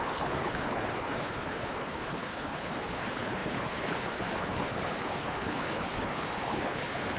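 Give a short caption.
Shallow river rushing and splashing over rocks in fast riffles close by: a steady rush of water.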